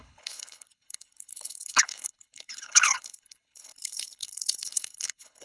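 Small plastic clicks and scrapes from handling the cordless vacuum's plastic floor-head housing and its screws during reassembly, with two louder scraping sounds about one and a half and two and a half seconds in.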